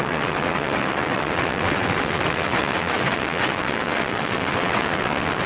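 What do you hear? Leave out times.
Distant surf washing against rocks far below, heard as a steady, even rush.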